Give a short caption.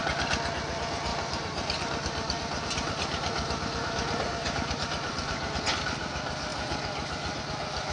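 Kubota two-wheel walking tractor's single-cylinder diesel engine running steadily under load, pulling a disc plough through wet paddy mud.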